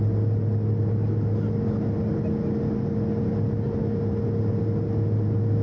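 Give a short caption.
Steady drone of a turboprop airliner's engines and propellers, heard inside the passenger cabin: a low, even hum with a few fixed tones over a constant rush of air.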